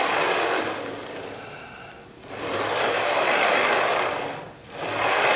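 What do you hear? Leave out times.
A camera slider's 16 mm linear ball bearings rolling along copper tubing rails as the carriage is pushed back and forth: three passes, each a steady rolling noise that swells and fades, with short pauses where the direction changes.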